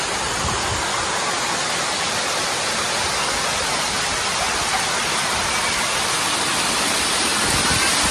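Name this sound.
stream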